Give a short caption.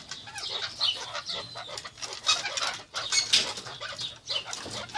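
Alectoris partridges scurrying and fluttering their wings during courtship circling.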